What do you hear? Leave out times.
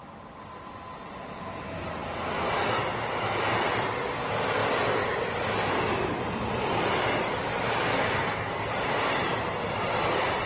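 Freight train passing through the station.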